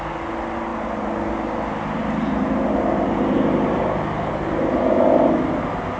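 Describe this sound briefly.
Distant AH-64D Apache helicopter in flight.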